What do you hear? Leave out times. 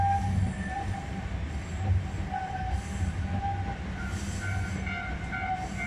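Sangi Railway Hokusei Line narrow-gauge electric train running, heard from the driver's cab: a steady low motor and running hum, with high ringing tones that come and go over it.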